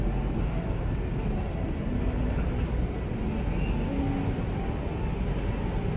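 Steady low rumble of railway-station and city background noise, with a brief high chirp about four seconds in.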